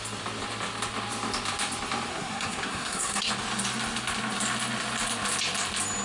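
Wine running from a siphon hose into a fine plastic sieve over a bucket, splashing and trickling, with irregular light clicks of a spoon working in the sieve.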